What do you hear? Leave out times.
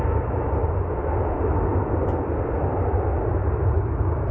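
Boeing 777 twin-engine jetliner at take-off power.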